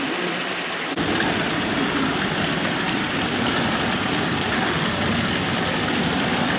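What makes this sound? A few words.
fountain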